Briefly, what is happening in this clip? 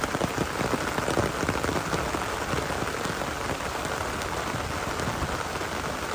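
Steady heavy rain falling and pattering on surfaces.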